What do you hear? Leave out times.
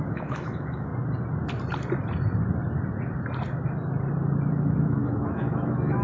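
Hooked tilapia splashing briefly at the pond surface a few times as it is played on the line, over a steady low hum.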